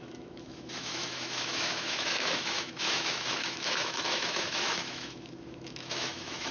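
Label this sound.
plastic bag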